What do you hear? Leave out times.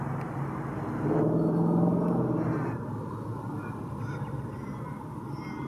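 Outdoor background noise.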